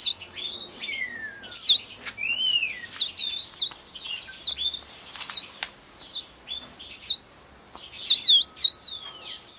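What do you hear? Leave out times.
Canary fledgling calling.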